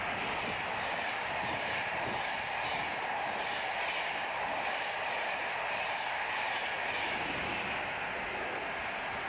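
Steady rushing wheel-on-rail noise of a steam-hauled train's carriages passing at speed close by, easing slightly near the end.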